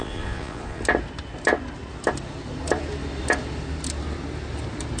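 Socket wrench working the timing-belt tensioner bolt of a Maruti 800 engine: a series of sharp metallic clicks, about one every half second.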